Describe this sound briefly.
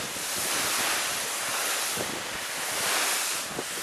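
Sea surf breaking and washing against the rock armour of a harbour breakwater, in repeated swells, with wind noise on the microphone.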